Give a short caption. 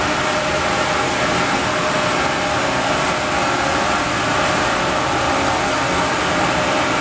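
Sawmill band saw headrig and its log carriage machinery running: a loud, steady mechanical drone with a few constant hum tones.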